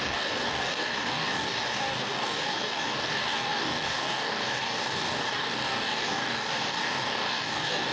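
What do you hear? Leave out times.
An engine idling steadily at a rescue scene, an even mechanical drone with a slight pulsing low end, unchanged throughout.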